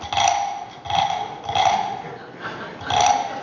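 Wooden frog guiro scraped with its stick, giving about five short ratchety croaks roughly two-thirds of a second apart, with a pause before the last one.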